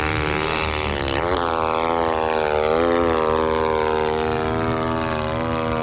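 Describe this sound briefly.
Snow bike engine revving up and down as the bike carves through deep powder, its pitch rising and falling again and again.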